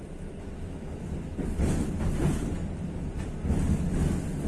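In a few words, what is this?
tram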